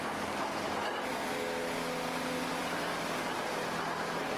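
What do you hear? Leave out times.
Excavator engine and hydraulics running while a REMU screening bucket's rotating discs sift compost: a steady loud mechanical noise with a few held tones.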